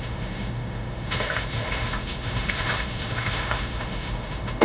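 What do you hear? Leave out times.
Raw sliced chicken breast being mixed with marinade by gloved hands in a glass bowl: soft wet squelching and rustling.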